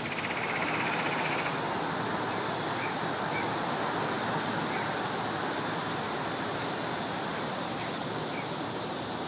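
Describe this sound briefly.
Steady, high-pitched chorus of insects trilling without a break.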